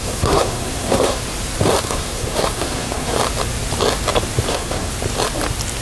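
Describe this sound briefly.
Close-up chewing of a chocolate candy bar with the mouth closed.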